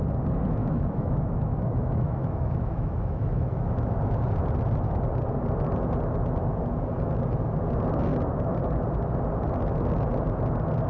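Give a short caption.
Continuous low rumbling roar of the Cumbre Vieja volcano erupting, steady throughout with no separate blasts.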